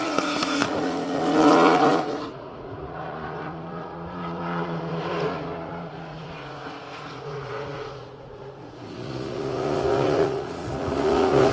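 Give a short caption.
The air-cooled flat-six of a Porsche 911 2.3 ST racing car, revving hard under acceleration, its pitch climbing and dropping back with each gear change.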